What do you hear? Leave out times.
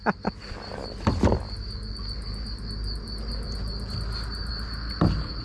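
Insects trilling steadily and high in the reeds.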